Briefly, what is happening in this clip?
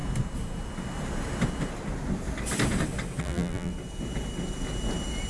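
New York City subway train running, heard from inside the front car: wheels rumbling and clattering on the rails.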